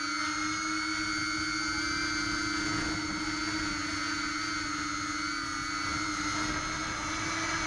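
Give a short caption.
Brushless motors and propellers of a scratch-built H-frame quadcopter in flight, heard through the camera mounted on the frame.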